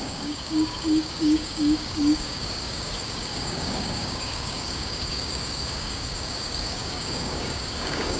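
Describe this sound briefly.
Steady high-pitched insect drone in a lychee orchard.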